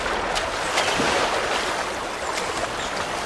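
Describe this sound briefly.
River water running steadily, with small splashes and ticks throughout.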